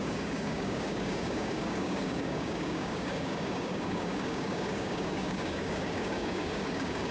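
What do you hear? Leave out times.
CSX freight train's cars rolling past at speed: a steady loud rumble of steel wheels on rail.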